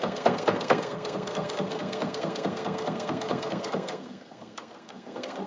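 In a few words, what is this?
sewing machine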